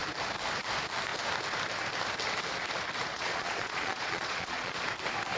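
Crowd of rally-goers applauding steadily, dense clapping throughout.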